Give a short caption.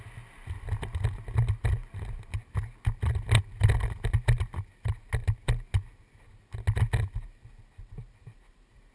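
Wind buffeting a helmet-mounted camera's microphone as a downhill mountain bike rides fast down a rough dirt trail.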